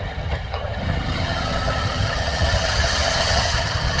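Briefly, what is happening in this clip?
Adventure motorcycle riding: engine running under steady wind and road noise.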